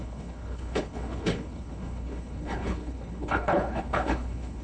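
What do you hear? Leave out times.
Scattered knocks and clatters of household handling.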